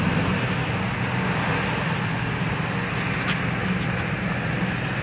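Steady low electrical or mechanical hum over a constant hiss, with a faint click about three and a half seconds in.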